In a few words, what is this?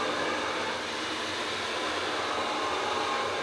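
hair dryer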